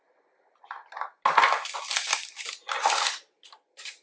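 Offset palette knife spreading buttercream in a baking-parchment-lined tin: an irregular run of scraping and paper crinkling, starting about one and a half seconds in.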